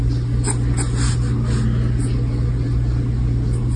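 Mechanical pencil lead scratching on paper in a few short sketching strokes, most of them in the first half, over a steady low hum.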